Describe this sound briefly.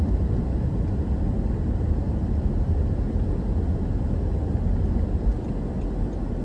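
Road noise inside a moving car's cabin.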